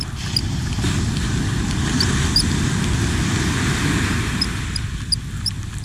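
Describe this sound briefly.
Wind buffeting the microphone over breaking surf, with faint, irregular ticking from a spinning reel being wound.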